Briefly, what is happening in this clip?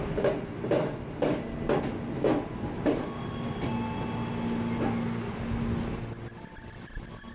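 JR 205 series electric commuter train running past.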